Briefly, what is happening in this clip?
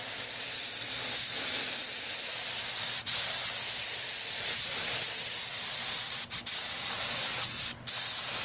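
Gravity-feed compressed-air paint spray gun hissing steadily as it sprays.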